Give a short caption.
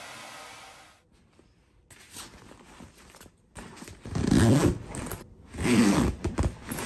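A black nylon backpack being handled and opened: fabric rustling and a zipper being worked, in several loud bursts.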